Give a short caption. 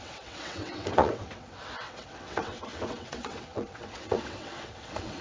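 Cloth rustling as a shirt is worked onto a ball-jointed doll by hand, with several light clicks and taps as the doll is handled.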